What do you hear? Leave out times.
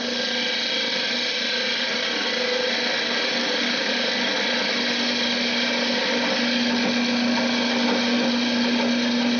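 Wood lathe running with a steady hum while a turning tool cuts a tenon on a southern yellow pine spindle.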